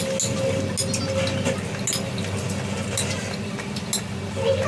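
Spoons clinking and scraping on plates as people eat: a handful of sharp, scattered clicks at an irregular pace.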